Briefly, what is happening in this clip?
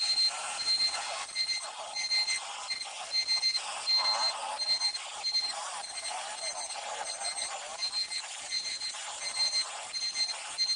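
CNC router spindle cutting a fibreboard sheet: a high-pitched whine with overtones that breaks on and off rapidly over a hiss of cutting noise, the audio sped up along with the 6x picture.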